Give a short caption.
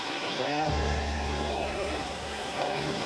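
Stihl brush cutter engine running at high revs while cutting brambles.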